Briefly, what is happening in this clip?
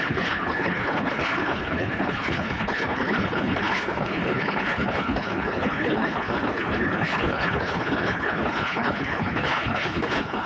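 Pakistan Railways passenger train coaches rolling past at close range, steel wheels clattering over the rail joints in a loud, continuous rush of clicks and rumble.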